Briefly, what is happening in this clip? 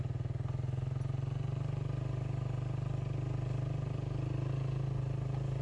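A vehicle engine running steadily at an even speed, a constant low drone.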